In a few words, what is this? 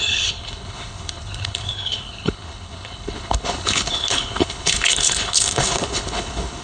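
bird call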